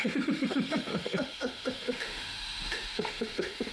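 Rotary tattoo machine buzzing as it inks the skin of a hand, with a person laughing over it in quick bursts in the first second and a half and again near the end.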